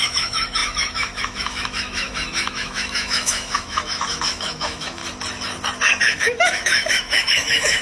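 Laughter, most likely dubbed over the footage: a long unbroken run of quick, high-pitched laughing bursts, several a second, louder from about five and a half seconds in, over a faint steady hum.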